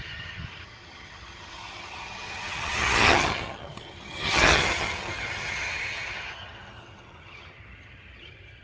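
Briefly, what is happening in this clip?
FTX Viper brushless RC buggy on a 4S LiPo making high-speed passes.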